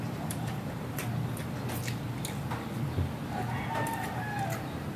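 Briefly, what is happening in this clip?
Chickens clucking in the background.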